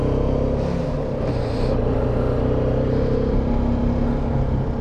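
Motorcycle engine running steadily while the bike rides along a city street at an even pace, with wind and road noise heard at the bike-mounted camera.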